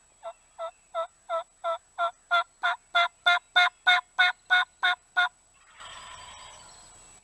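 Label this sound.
turkey call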